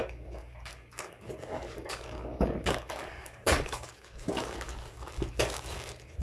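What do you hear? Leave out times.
Hands tearing open and handling a retail box of hockey trading cards: a long run of irregular ripping, crinkling and crackling of cardboard and wrapping.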